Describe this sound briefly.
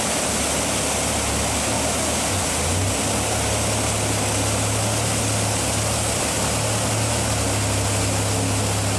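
Whitewater rapids rushing loudly, with a jet boat's engine droning low beneath the water noise, its pitch shifting a couple of times as the boat powers through the wave train.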